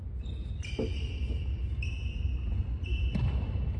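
Badminton players' court shoes squeaking on a wooden sports-hall floor in a run of short squeals, with two sharp racket hits on the shuttlecock, about a second in and near the end, over a low steady rumble.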